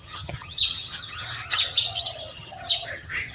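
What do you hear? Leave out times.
Small birds chirping and twittering throughout, with short high calls coming in quick clusters.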